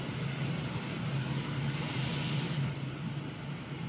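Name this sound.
machinery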